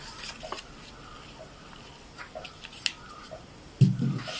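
A sheet of paper being folded in half by hand and the crease pressed flat against the table: faint scattered rustles and crinkles, with a soft thump about three and a half seconds in.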